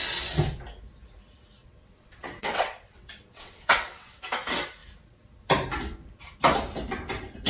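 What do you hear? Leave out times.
Cordless drill driving the screws that fix fan blades to a ceiling fan's motor housing.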